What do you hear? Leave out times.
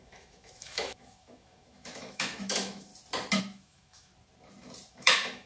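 Irregular clicks, knocks and light rattles of quaker parrots playing on a wooden play stand, their beaks and feet knocking the wood and hanging toys.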